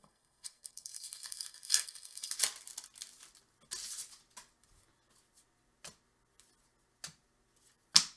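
Trading card pack wrapper being torn open and crinkled in two rustling spells. Then a few sharp clicks and taps as the stack of cards is handled, the loudest near the end.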